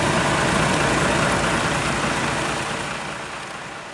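Steady vehicle engine noise mixed with a broad rushing sound, fading away near the end.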